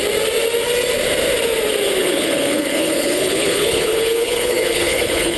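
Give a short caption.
Electric go-kart's motor whining while it laps, its pitch sinking into each corner and climbing again on the straights, over a steady rumble from the track.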